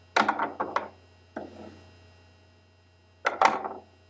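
A few knocks and taps in three short clusters, about half a second in, near the middle and near the end, over a steady low electrical hum.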